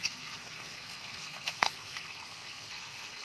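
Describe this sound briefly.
Several puppies suckling at their mother's teats: steady wet suckling and smacking, with a few sharper clicks.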